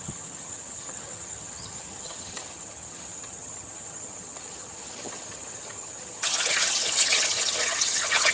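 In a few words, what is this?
pouring water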